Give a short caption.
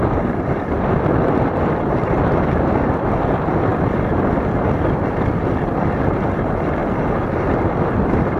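Steady wind buffeting the microphone of a camera moving along a road, mixed with road rumble.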